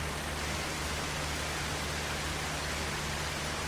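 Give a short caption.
Steady rush of running water from the exhibit's stream or water feature, with a low steady hum underneath.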